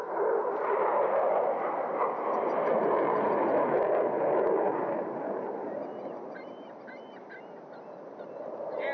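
An aircraft flying past with a rushing engine noise that swells about half a second in, stays loud for several seconds, then fades away.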